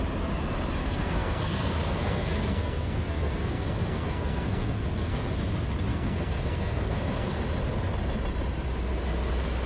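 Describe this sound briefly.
Freight cars of a fast CSX freight train, covered hoppers and flatcars, rolling past close by: a steady loud rumble with the clatter of steel wheels on the rails and a couple of brief hissing swishes.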